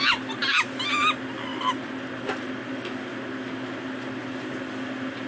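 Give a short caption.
A quick run of short, high, bird-like calls, each falling in pitch.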